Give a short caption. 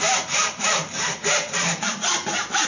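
Hand hacksaw cutting through black plastic pipe clamped in a vise.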